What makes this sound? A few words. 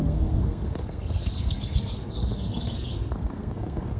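bird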